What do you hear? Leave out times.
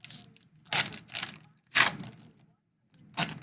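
Foil wrapper of a Donruss baseball card pack being torn open and crinkled in the hands: about five short crinkly rustles.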